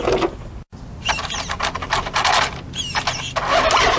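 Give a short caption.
Traxxas Stampede 4x4 VXL electric RC truck's brushless motor whining in irregular bursts as it is throttled, with its tyres scraping and scuffing over stone.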